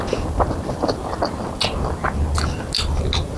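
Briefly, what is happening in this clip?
A person chewing and crunching food close to a clip-on microphone, with many small crackles and clicks throughout.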